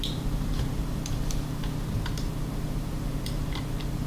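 About ten scattered clicks of a computer mouse and keyboard being worked, over a steady low hum.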